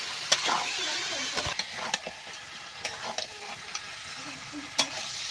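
Duck pieces frying and sizzling in a metal pan while a metal spatula stirs them, clicking and scraping against the pan now and then.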